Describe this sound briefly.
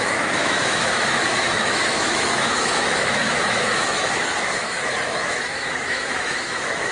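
Gas torch fed from a propane cylinder burning with a steady hiss, singeing a plucked goose.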